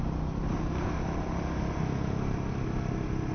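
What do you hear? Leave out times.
Suzuki DR-Z400 supermoto's single-cylinder four-stroke engine running steadily at a constant cruise, mixed with wind and road rush.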